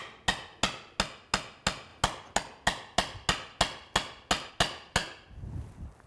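Hammer striking the end of a wooden 1x2 stick set against an elk's upper canine, about three sharp knocks a second, stopping about five seconds in. Each blow drives the ivory (whistle tooth) loose from the jaw.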